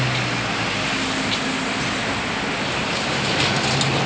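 Steady outdoor background noise with no distinct events standing out.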